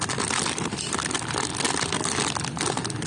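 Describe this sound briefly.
Thin clear plastic packaging bag crinkling and crackling as hands pull it open and work a toy out of it, in irregular rustles throughout.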